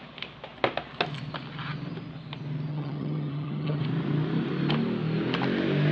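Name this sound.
circuit board handling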